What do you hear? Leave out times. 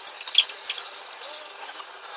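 Aluminium foil crinkling and crackling as it is pressed and smoothed onto a glued cardboard ring. There are scattered sharp crackles, a few of them loud.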